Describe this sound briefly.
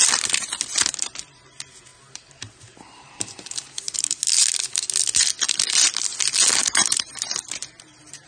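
A foil trading-card pack wrapper being torn open and crinkled, in several bursts with short pauses between them.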